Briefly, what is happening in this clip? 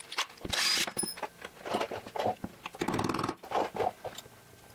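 Hammer tapping a pin punch to drive pins out of a Van's aircraft door handle assembly: clusters of quick, sharp taps.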